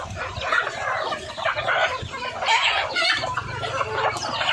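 A flock of desi chickens, Kadaknath among them, clucking and squawking in many overlapping short calls as they feed.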